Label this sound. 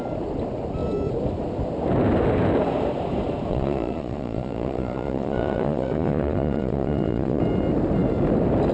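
wind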